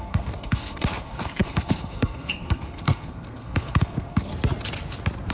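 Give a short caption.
Basketball being dribbled on a hard outdoor court.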